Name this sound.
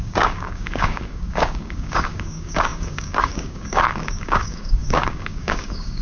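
footsteps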